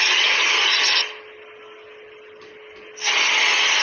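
Aerosol spray can hissing in two long sprays: the first stops about a second in, the second starts about three seconds in.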